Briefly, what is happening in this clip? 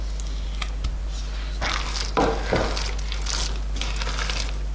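A spoon stirring thick cooked red lentils and coconut oil in a stainless steel pot: wet squishing and scraping strokes.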